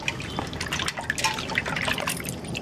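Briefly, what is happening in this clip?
Hands swishing and squeezing aloe vera gel pieces in water in a metal basin, with irregular sloshing and dripping splashes. This is the rinse that washes off the slimy coating of the gel.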